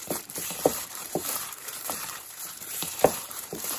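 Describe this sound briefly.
A hand in a thin plastic glove mixes blanched butterbur greens with seasoning paste in a bowl.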